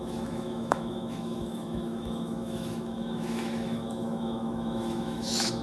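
A steady low hum with a few faint overtones and a thin high tone above it, broken by one faint click about a second in and a short soft hiss near the end.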